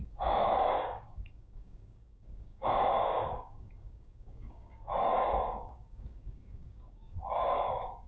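A woman breathing heavily through her nose, her mouth held around a blown bubblegum bubble: four long breaths, about two and a half seconds apart.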